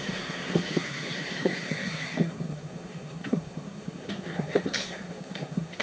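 Voltbike Yukon 750 e-bike's rear hub-motor wheel spinning down freely with no power applied: a steady hiss that stops about two and a half seconds in, with scattered ticks throughout and a louder short rustle near the end.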